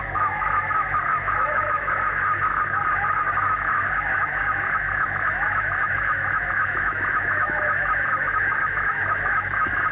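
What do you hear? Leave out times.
Night-time chorus of frogs and insects.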